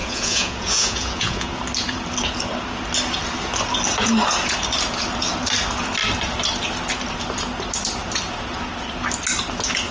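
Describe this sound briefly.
Close-up eating sounds of a bowl of pho: slurping noodles and broth and wet chewing, with short, scattered clicks of a metal spoon and chopsticks against a ceramic bowl.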